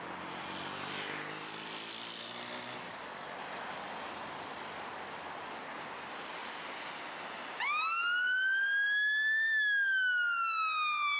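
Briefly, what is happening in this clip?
Road traffic.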